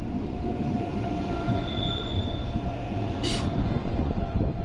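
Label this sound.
train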